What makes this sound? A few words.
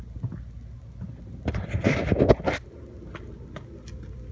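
smoker handling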